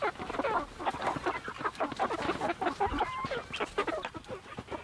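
A flock of meat chickens clucking close by, many short calls overlapping one another without a break.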